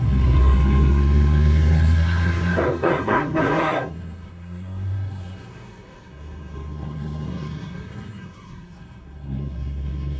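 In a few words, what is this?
semi truck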